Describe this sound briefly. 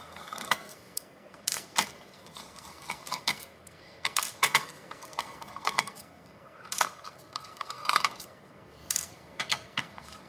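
Small Phillips screwdriver undoing the screws of a graphics card's metal backplate: irregular light clicks and ticks of the tip in the screw heads and of loose screws and the tool against the metal.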